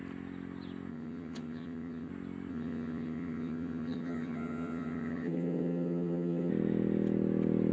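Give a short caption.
A motor vehicle's engine running steadily at a constant pitch.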